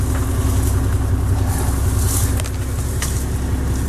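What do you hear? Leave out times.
Safari jeep's engine running with a steady low hum.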